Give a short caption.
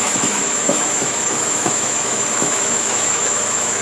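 Insects trilling steadily outdoors, a continuous high-pitched tone.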